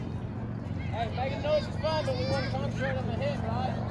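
Indistinct chatter of spectators and young players, several voices talking and calling at once, over a steady low hum.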